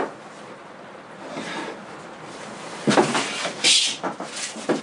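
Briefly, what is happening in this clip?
Metal bench plane taking shavings off a wooden board: several separate strokes, each a short hiss of the blade cutting, with knocks of the plane on the wood.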